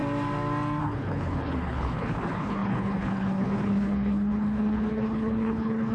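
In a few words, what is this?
race car engine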